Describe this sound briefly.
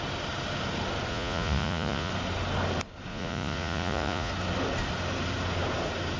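Car engine idling steadily, heard from inside the cabin.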